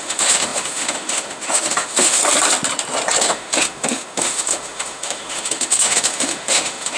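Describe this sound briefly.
Havanese puppies playing on wooden deck boards: an irregular patter of small paws scrabbling and clicking on the wood, with rustling scuffles as they tussle with a plush toy.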